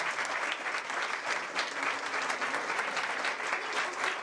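Audience applauding: many people clapping together in a dense, steady mass of hand claps.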